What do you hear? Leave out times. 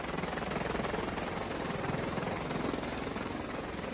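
CH-53E Super Stallion heavy-lift helicopter running on the ground with its rotors turning: a steady, loud engine and rotor noise with a low, wavering throb from the blades.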